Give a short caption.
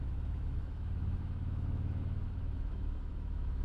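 Harley-Davidson Road Glide's V-twin engine pulling steadily under way, its pitch climbing a few times as the throttle opens, under a steady rush of wind and road noise.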